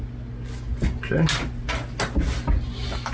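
A few light clicks and dull knocks from handling things on a workbench, mostly in the second half, over a steady low hum.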